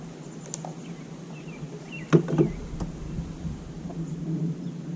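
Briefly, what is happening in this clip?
Scattered small clicks and knocks of fishing tackle being handled in a boat.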